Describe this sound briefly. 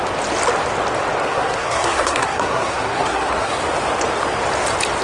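Steady rush of flowing river water, with a few faint clicks scattered through it.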